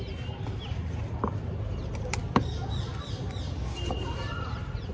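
Pruning shears snipping at an eggplant stem: a few sharp clicks, the loudest about two and a half seconds in. Faint birds chirp in the background.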